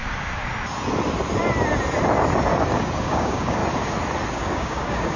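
Steady low outdoor rumble, with faint voices about halfway through.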